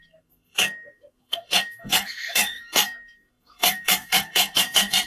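Hammer striking a steel pivot sleeve set in a Honda XR200 motorcycle swing arm. The blows are sharp metallic clanks, each with a short ring. A few spaced blows are followed by a quick run of about eight blows from about four seconds in.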